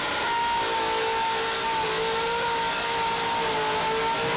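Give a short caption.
Ford Cleveland V8 in a Falcon XD ute held at high revs through a burnout, the rear tyres spinning. Loud, with one steady high note that wavers only slightly.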